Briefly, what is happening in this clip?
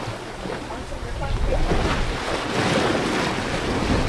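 Wind and water rushing past a sailboat under spinnaker, with wind on the microphone.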